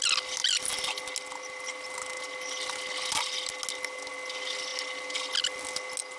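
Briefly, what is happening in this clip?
Wire whisk scraping and squeaking against the sides of a bowl in irregular bursts while beating a thin batter of wheat flour, mashed potato and water.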